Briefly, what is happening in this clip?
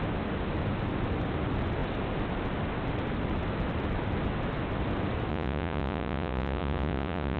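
Analog FPV video receiver static.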